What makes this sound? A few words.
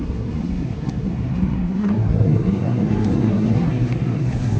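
car exhaust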